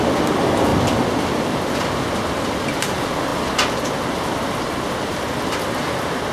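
Steady rain falling, with two sharp taps of drops hitting something close by about two and a half and three and a half seconds in.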